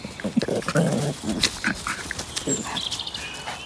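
Puppies yapping and growling as they play-fight, a quick run of short sounds in the first second and another brief one near the end.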